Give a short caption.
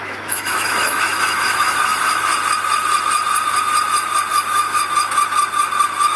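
A metal lathe running while a boring bar cuts inside the hole of a metal tab on the faceplate, enlarging the bore.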